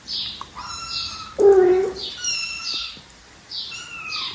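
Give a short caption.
Young kittens mewing repeatedly in short, high, thin calls.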